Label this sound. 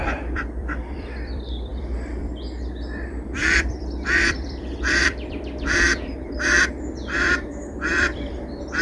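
duck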